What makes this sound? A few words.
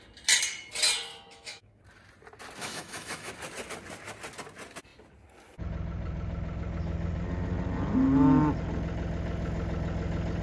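tractor engine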